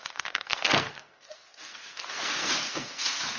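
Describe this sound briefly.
Plastic-wrapped diaper packs and a cardboard box being handled and unpacked.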